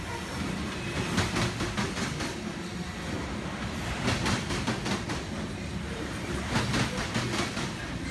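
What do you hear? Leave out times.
Covered hopper cars of a Union Pacific grain train rolling past at close range: a steady rumble of steel wheels on rail.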